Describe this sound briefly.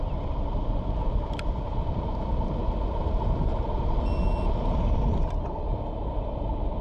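Electric scooter riding at speed: a steady motor whine over wind buffeting the microphone and tyre rumble on asphalt.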